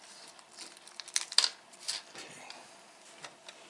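A small plastic packet of screws crinkling as it is torn open and handled, in a few short crackles during the first half, the loudest about one and a half seconds in. After that there is only quieter handling.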